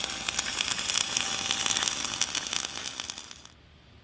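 CRC-Evans M-300C automatic pipe-welding bug's wire-fed, gas-shielded welding arc burning on a steel pipe joint: a steady crackling sizzle that cuts off suddenly near the end.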